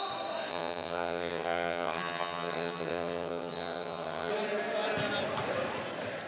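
Basketball game in an echoing gym: a ball bouncing on the hardwood floor, sneakers squeaking in short high bursts, and players' and onlookers' voices.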